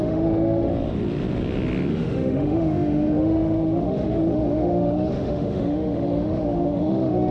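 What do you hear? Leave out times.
Small four-stroke pit bike engine at racing throttle, heard from on board: its pitch climbs and drops again and again as the rider accelerates and shifts, backs off and gets back on the gas.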